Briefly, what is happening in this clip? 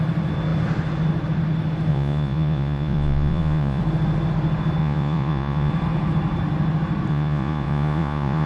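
Steady mechanical hum of a vertical-lift railroad bridge's drive machinery running as the span moves.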